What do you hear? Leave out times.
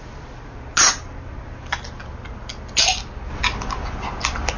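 Aluminium can of carbonated cola (Coca-Cola Zero) pulled open by its ring tab.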